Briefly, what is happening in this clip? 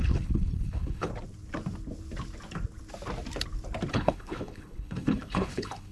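Small waves slapping irregularly against the hull of a drifting rigid-inflatable boat.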